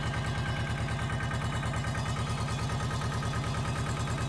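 Small diesel tractor engine running steadily with a rapid, even beat.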